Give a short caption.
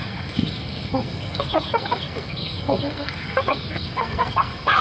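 Chickens clucking: a run of short calls, many falling in pitch.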